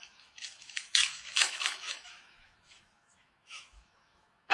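Trading cards being handled and slid against one another: several quick papery rustles and swishes in the first couple of seconds, a fainter one later, and two sharp clicks close together near the end.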